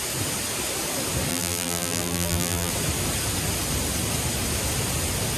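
Large waterfall in high flow: a steady, dense rush of falling water with a deep low rumble underneath.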